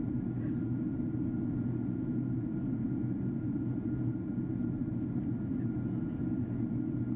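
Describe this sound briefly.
Steady cabin noise inside a Boeing 767-400ER airliner in flight: a deep, even rush of airflow and engine sound, with a thin steady whine above it.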